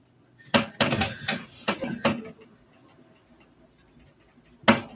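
A quick run of sharp clicks and knocks about a second in, then two more near the end.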